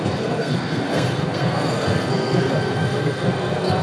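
HO-scale model steam tram engine running along the track, with a thin, steady high whine from about a second in to near three seconds, over a low background of people talking.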